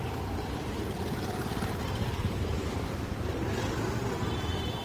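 Street traffic of motorcycles and scooters passing, a steady engine rumble and traffic noise. A brief faint high beep comes near the end.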